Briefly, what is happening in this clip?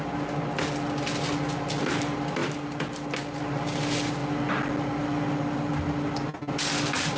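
A knife cutting through a rack of smoked pork ribs on a foil-lined metal tray.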